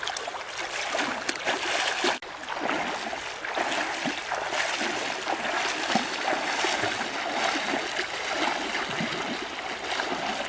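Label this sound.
water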